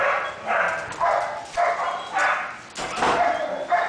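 A dog barking repeatedly, high-pitched barks coming about two a second.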